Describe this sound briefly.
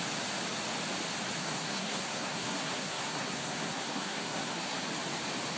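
Water pouring through opened dam floodgates and spilling over the spillway, a steady, unbroken rush.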